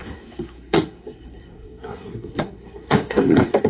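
Plastic ice maker tray being slid onto its mounting screws in a refrigerator's ice maker box: a few sharp plastic clicks and knocks, then a denser clatter of handling near the end.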